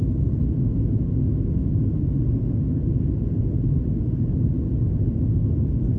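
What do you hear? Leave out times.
Steady low rumble inside the cabin of a Boeing 737-900 on approach with its flaps extended: engine and airflow noise, unchanging throughout.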